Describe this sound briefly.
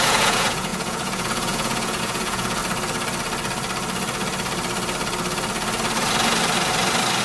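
Small-factory metalworking machinery running steadily: a dense mechanical din with several steady hums.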